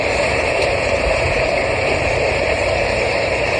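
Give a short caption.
Light rain falling steadily, an even hiss.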